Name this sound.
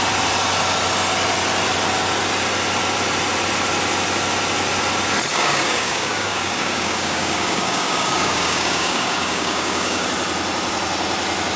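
car engine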